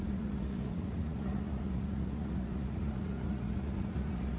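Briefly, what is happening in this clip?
A DART light rail car running, heard from inside.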